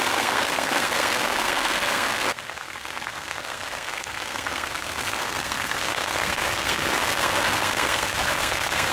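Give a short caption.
Steady rain falling on leaves and water: an even hiss flecked with small drop ticks.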